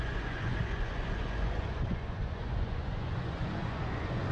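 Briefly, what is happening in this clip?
Motor vehicle engine running steadily with a low rumble.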